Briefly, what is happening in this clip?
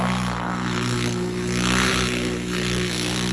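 Side-by-side UTV engine running hard at high revs while driving through a mud pit.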